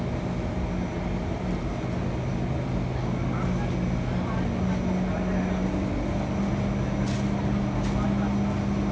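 Steady hum of a C151 MRT train's onboard equipment while it stands at the platform with its doors open, with faint voices and two short clicks about seven and a half seconds in.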